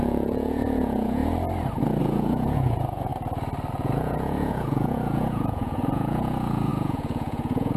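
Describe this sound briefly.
Motorcycle engine revving, its pitch rising and falling again and again.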